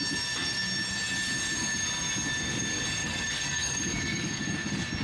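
Freight train of BNSF covered hopper cars rolling slowly past. The wheels give a steady high-pitched squeal over the low rumble and rattle of the cars on the rails.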